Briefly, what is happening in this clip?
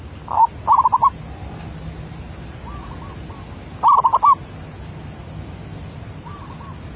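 Zebra dove (merbuk) cooing.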